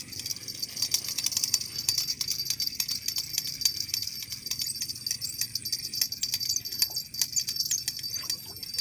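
Spinning reel being cranked fast, a dense, rapid ticking rattle of the reel working as a hooked fish is reeled in.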